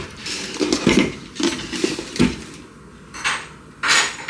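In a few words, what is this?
kitchen utensils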